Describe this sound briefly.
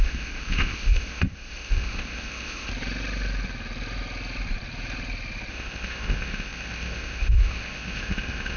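Dirt bike engine running at low trail speed, with several sharp knocks and clatter as the bike rides over rocks.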